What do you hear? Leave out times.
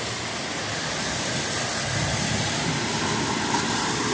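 Pressure washer wand spraying hot water with detergent onto a semi truck's cab and side panels.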